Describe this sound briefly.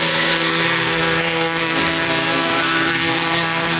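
Quadcopter's four 930 kV brushless motors spinning 10-inch (1045) propellers, a steady multi-toned whine from the drone in flight.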